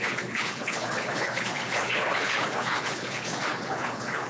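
Crowd applauding in celebration of the confirmed Dragon separation: a dense clatter of many hands clapping that eases off slightly toward the end.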